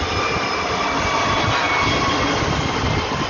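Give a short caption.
NS ICNG electric multiple unit (Alstom Coradia Stream) rolling past as it slows into the station.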